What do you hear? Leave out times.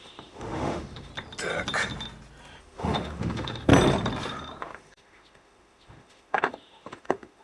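Socket wrench and metal parts clinking and knocking as the intake manifold bolts of a Renault Logan cylinder head are worked loose. Scattered sharp clicks.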